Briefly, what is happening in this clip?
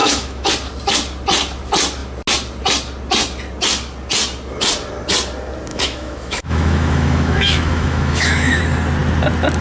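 A cat licking itself close to the microphone.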